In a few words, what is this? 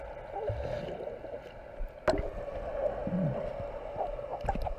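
pool water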